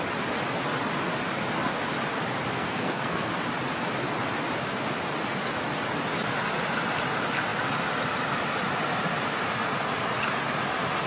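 Steady rushing of a stream's flowing water. A short sharp click comes just after the start.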